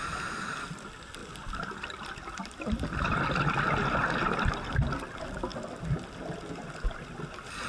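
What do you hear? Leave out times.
Scuba diver breathing through a regulator underwater, heard from the camera: a short hiss on each inhale.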